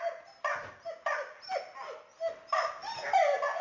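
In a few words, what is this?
dog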